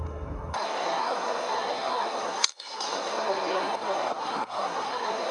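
A single PCP air rifle shot, one sharp crack about two and a half seconds in, over a steady hiss.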